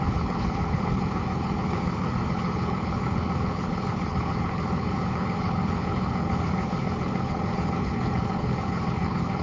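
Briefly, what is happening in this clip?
Dodge Ram 3500 dump truck's engine running steadily.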